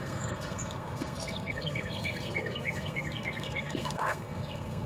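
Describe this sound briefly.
Backyard songbirds, one bird repeating a quick trill of notes several times, with scattered high chirps from others, over steady outdoor background noise.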